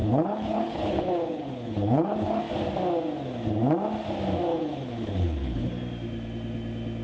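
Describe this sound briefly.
Nissan GT-R R35's twin-turbo V6 firing up through a full stainless T1R downpipe, Y-pipe and 90R cat-back exhaust, flaring and settling quickly to a steady idle.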